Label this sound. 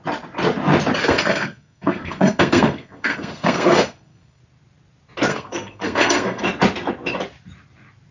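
handling noise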